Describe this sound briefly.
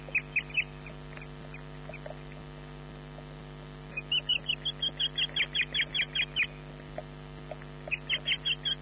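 Osprey fish-calling, the female's begging call to her mate for food.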